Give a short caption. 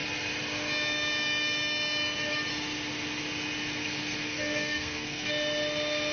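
Wood door CNC machining line running, with a steady mix of motor hum, high whine and dust-extraction rush.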